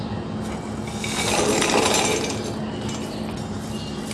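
Roasted peanuts, garlic cloves, green chillies and cumin seeds tipped off a plate into a stainless-steel mixer-grinder jar, the hard pieces rattling against the metal in a swell lasting about a second and a half, starting about a second in.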